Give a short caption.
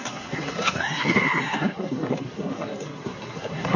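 Young children squealing and laughing on a bumpy ride, over the steady rumble and rattle of a tractor-pulled barrel train rolling across dirt.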